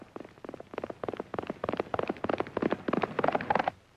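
Galloping hoofbeats: a fast run of hoof strikes that grows louder toward the end and cuts off suddenly.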